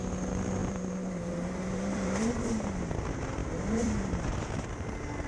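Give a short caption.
Off-road race vehicle's engine heard from inside the cockpit.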